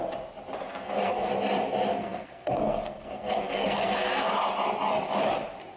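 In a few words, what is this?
hand plane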